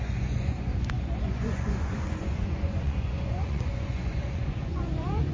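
Steady low rumble of outdoor background noise. A faint voice joins near the end.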